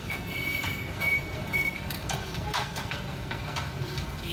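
Utensils knocking and clinking against metal pots and dishes, about seven irregular sharp strikes with a brief metallic ring in the first couple of seconds, over a steady low rumble of street traffic.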